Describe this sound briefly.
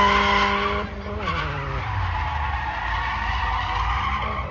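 A drifting car's tyres squealing in long slides while its engine revs rise and fall. There are short let-ups between slides.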